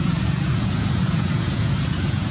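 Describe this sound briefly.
Steady low rumble with a hiss above it: outdoor background noise with no single clear source.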